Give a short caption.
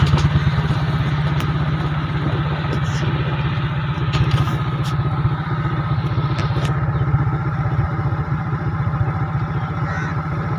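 A small engine idling steadily, with a few faint clicks over it.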